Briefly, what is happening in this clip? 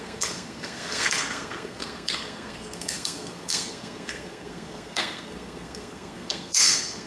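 Crab leg shells being cracked and picked apart by hand: irregular sharp cracks and snaps.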